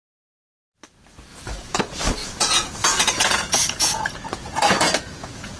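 Tableware being handled and cleared: cutlery and metal dishes clinking and knocking against each other and the table. It starts about half a second in, in irregular clatters.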